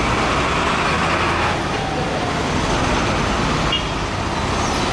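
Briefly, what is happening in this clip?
Steady, loud outdoor din of the kind heard near road traffic.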